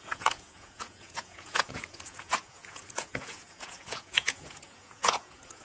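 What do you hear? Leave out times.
Clear crystal slime mixed with small plastic beads and charms being kneaded and pinched by hand, giving off irregular sharp pops and clicks.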